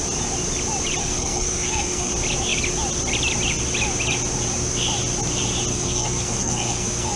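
Steady high insect drone with a short falling call repeated about twice a second throughout; from about one and a half seconds in, bursts of chattering bird calls join it.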